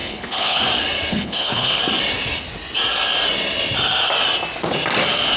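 Firefighters' breathing apparatus hissing through the face-mask regulators, a run of hissing breaths about a second long each with short gaps between them, and a few light knocks of gear.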